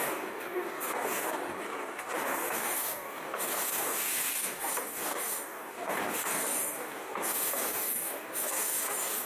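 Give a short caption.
Freight train cars, centerbeam lumber flatcars and boxcars, rolling past close by. The wheels knock irregularly over the rail joints, with frequent bursts of high-pitched squeal.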